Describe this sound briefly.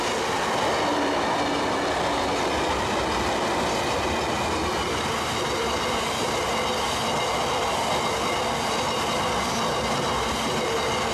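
Class 66 diesel-electric freight locomotive.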